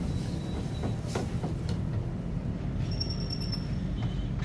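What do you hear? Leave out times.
Commercial gas wok burner running with a steady low rush, while a steel ladle scrapes and clicks against the wok as creamy pasta is stirred.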